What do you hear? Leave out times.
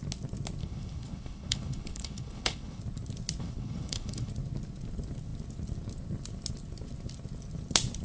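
Wood fire burning: a steady low rumble of flames with irregular sharp crackles and pops from the logs, a few of them louder snaps.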